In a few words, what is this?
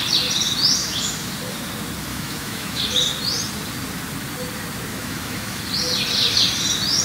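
bird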